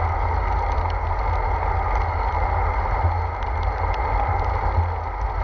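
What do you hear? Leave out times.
Steady low wind rumble and tyre noise on a wet road, picked up by a handlebar-mounted GoPro Hero 4 on a moving bicycle, with scattered small clicks.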